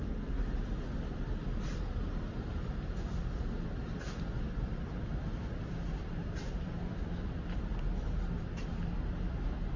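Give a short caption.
Outdoor city street ambience.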